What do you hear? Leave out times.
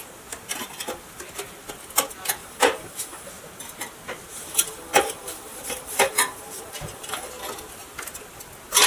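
Sparse, irregular metallic clicks and taps of a screwdriver prying and picking at the front bumper and grille of a pressed-steel 1957 Tonka toy truck cab, two of them sharper than the rest.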